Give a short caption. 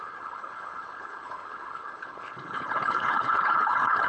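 Scuba breathing recorded underwater.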